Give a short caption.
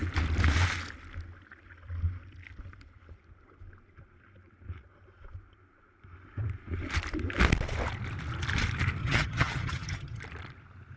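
Water rushing and splashing over a surfboard-mounted action camera as the board runs through whitewater, with a heavy low rumble of water and wind buffeting the microphone and many sharp crackles of spray.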